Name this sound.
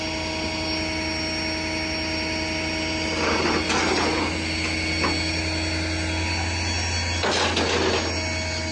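truck engine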